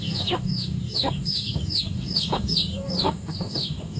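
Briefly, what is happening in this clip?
Young parakeet chick calling over and over.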